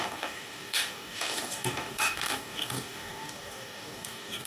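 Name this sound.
censor bleep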